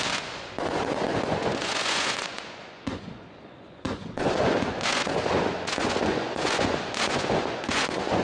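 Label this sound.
fireworks cake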